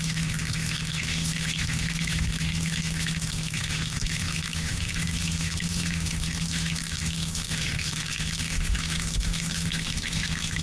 Running water of a rivulet (very small brook)on its way to the main stream. Recorded on Zoom H2 in the south of sweden.
running, flowing, river, babbling, gurgling, brook, rivulet, water, creek, stream, trickle